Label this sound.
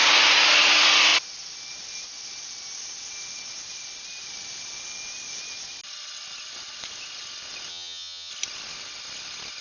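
angle grinder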